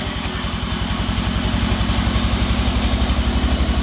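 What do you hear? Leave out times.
Band sawmill running as its blade cuts lengthwise through teak: a loud, steady machine drone with a fast, even low pulse.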